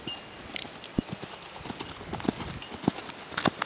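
Hoofbeats of a Thoroughbred horse cantering on a sand arena: an uneven run of soft knocks.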